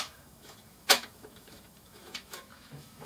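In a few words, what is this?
refrigerator shelf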